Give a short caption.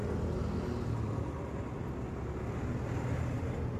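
Passing road traffic.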